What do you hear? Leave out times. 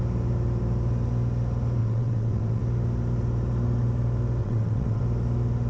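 Cessna 182's piston engine and propeller droning steadily at high power, heard from inside the cabin during takeoff and climb-out.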